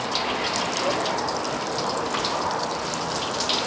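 Water sprayed onto a potted succulent in a steady shower, pattering on the plump leaves and soaking the potting soil.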